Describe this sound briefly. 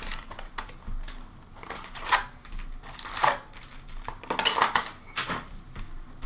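Foil wrappers of Upper Deck hockey card packs torn open and crinkled by hand, with cards rustling.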